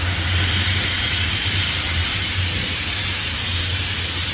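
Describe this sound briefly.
Siphon-feed paint spray gun spraying a truck wheel rim.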